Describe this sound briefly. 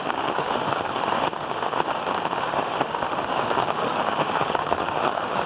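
Heavy rain falling steadily on clay-tiled roofs, a dense, even hiss that holds without a break.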